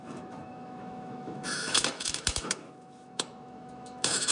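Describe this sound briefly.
110 V Lincoln MIG welder laying tack welds on sheet steel.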